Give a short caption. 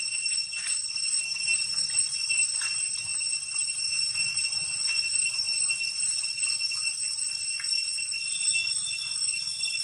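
Steady, high-pitched ringing drone of cicadas, unbroken and unchanging throughout, with a faint low rumble beneath.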